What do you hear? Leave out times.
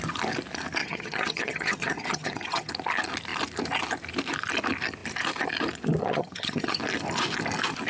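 Close-miked slurping and chewing of chewy wheat-flour rice cakes (tteokbokki) in spicy sauce.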